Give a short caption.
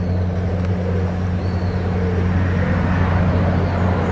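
Outdoor ambience of distant road traffic.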